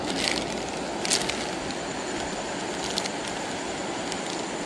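A steady low outdoor rumble, with a plastic bag crinkling briefly twice as it is handled, about half a second and just over a second in.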